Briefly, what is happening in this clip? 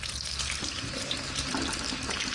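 Tap water comes on and runs steadily, splashing unevenly into a basin.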